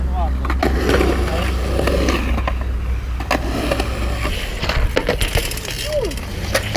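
Skateboard wheels rolling over a concrete bowl with a steady low rumble that stops about four and a half seconds in, broken by several sharp clacks of the board, the loudest a little past halfway.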